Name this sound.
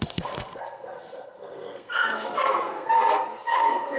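dog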